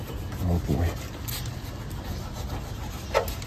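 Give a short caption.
Microfiber cloth rubbing faintly over the painted bumper surround and plastic edges of the kidney-grille opening as it is wiped clean.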